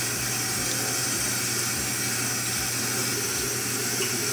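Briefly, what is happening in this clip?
Bathroom sink tap running in a steady stream.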